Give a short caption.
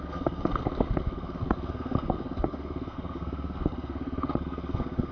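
An off-road vehicle's engine running steadily along a rocky dirt trail, with many short knocks and clatter from the bumpy ground.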